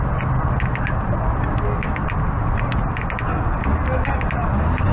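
Grease gun working grease into the outer tie rod end's grease fitting: a scatter of short sharp clicks, some in quick pairs and threes, over a steady low rumble.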